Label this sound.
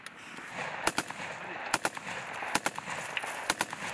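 gunfire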